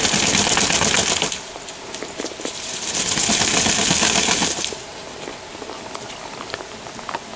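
Muscovy ducks flapping and shaking their wings: a quick burst of rapid, rattling wing beats lasting just over a second, then a second, longer and softer bout of flapping and feather rustling a few seconds later.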